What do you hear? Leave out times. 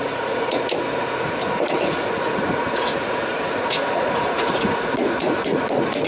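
Blacksmith's hand hammer striking hot steel on an anvil in quick runs of light blows.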